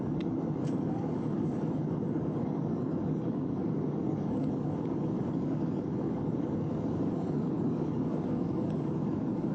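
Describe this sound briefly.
Steady drone of a jet airliner in its climb, heard inside the cabin: engines and rushing air.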